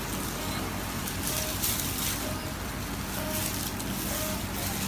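Steady machine whir with a low hum underneath, unchanging throughout.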